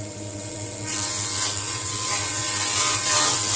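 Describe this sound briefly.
SICAR Furore 300 I combination machine's jointer running with a steady motor hum.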